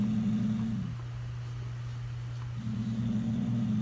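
House cat growling low in a warning standoff with another cat: one long growl that stops about a second in, then another that starts near three seconds and runs on.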